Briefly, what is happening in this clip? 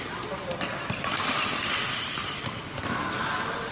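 Badminton rally.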